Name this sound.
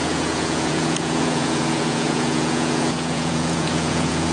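cooking pot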